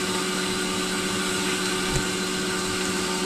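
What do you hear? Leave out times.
A steady machine hum at one even pitch.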